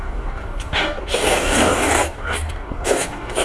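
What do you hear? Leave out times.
Close-miked eating of spicy instant noodles.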